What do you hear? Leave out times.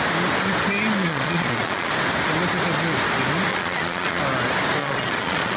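Steady rush of white water tumbling over rocks.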